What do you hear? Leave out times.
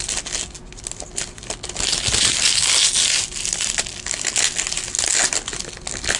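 Foil trading-card pack wrappers crinkling and rustling in the hands, in irregular bursts with sharp crackles, as 2017 Bowman Chrome packs are handled and opened.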